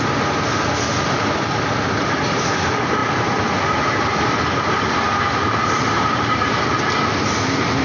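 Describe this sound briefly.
A hot rolling mill for steel rebar running, with red-hot bar passing through its rolling stands.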